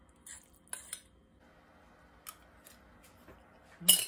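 A few light clicks and scrapes of a utensil against a stainless pot of macaroni and cheese, then one short, loud noise near the end.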